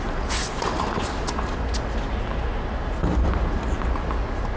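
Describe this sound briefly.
Tennis balls struck by rackets and bouncing on a hard court, sharp pops that echo around an empty stadium.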